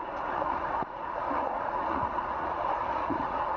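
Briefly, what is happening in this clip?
Muffled rushing and gurgling of pool water heard through a camera held underwater, with swimmers' kicks churning the water. The sound surges and falls away several times.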